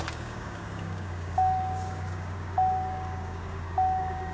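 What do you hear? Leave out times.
Keys jangling and clicking into a 2009 Chevrolet Impala's ignition.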